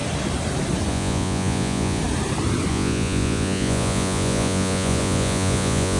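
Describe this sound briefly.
Tiered waterfall rushing.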